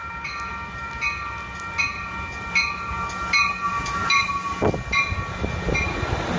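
Amtrak Pacific Surfliner passenger train pulling into a station, cab car first, while a warning bell rings with a strike about every three-quarters of a second. From about halfway a rumble of wheels and cars builds as the bilevel cars roll past, and the bell fades near the end.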